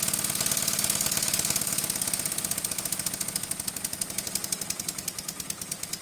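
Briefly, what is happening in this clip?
Stuart 7A single-cylinder vertical model steam engine running on compressed air, with rapid regular exhaust beats.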